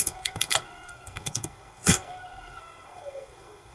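Computer keyboard typing: a quick run of keystrokes, a few more after a short pause, then one louder single keystroke about two seconds in.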